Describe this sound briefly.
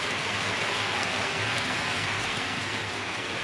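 HO-scale model freight train rolling past: a steady rushing hiss of its wheels on the rails, with faint scattered ticks and a steady low hum underneath.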